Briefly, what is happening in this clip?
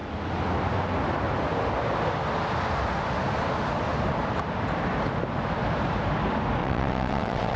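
Steady roar of road traffic, an even, continuous rush of passing vehicles with a faint low engine hum beneath it.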